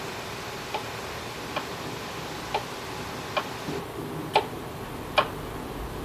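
A clock ticking faintly, about one tick a second, the ticks growing louder toward the end.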